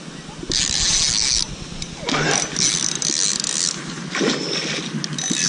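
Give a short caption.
Fishing reel being cranked in several short spurts of whirring, winding in line on a hooked pike.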